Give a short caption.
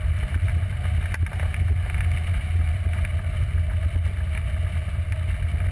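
Airflow over the microphone of a camera mounted on a hang glider in flight: a loud, steady low rumble with scattered crackles and a faint whistle that drifts slowly up in pitch.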